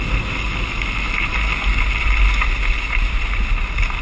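Mountain bike being ridden along a trail, heard from a bike or helmet camera: a steady rush of wind on the microphone over a low rumble, with a few light ticks and rattles.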